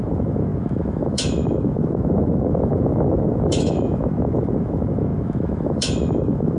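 A steady low, crackly rumble with a short, bright metallic clink repeating about every two and a quarter seconds, three times: an edited soundtrack bed under opening title cards.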